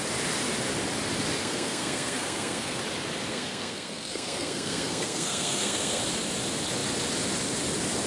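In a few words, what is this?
ocean surf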